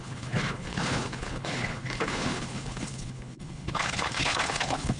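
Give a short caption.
Powdery gym chalk crushed and crumbled between the fingers: dense, crisp crackling and crunching.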